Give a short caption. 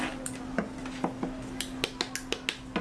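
Flat metal scraper knocking and scraping on a plastic cutting board as fish cake paste is spread thin and rolled.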